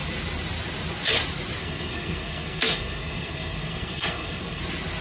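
Three sharp clicks about a second and a half apart, the first the loudest, as a hand works at the wall switch of a mains test board, over a low steady hum.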